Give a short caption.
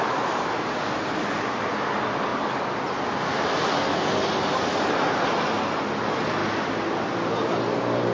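Steady roar of heavy multi-lane highway traffic, tyres and engines blending together.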